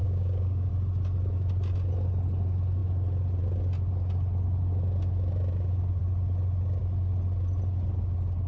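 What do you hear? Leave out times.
Cessna 150's four-cylinder Continental O-200 engine and propeller running steadily with a constant low drone, with a few faint clicks.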